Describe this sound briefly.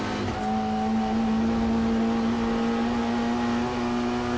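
Mk2 Ford Escort competition car's engine, heard from inside the cabin, pulling hard at high revs under acceleration.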